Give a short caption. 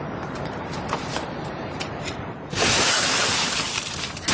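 Steady background noise with faint ticks.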